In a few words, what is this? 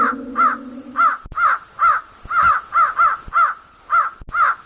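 crow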